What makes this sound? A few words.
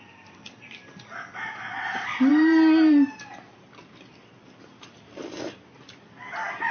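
rooster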